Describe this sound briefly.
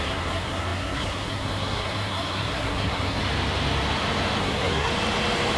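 Road traffic passing close by.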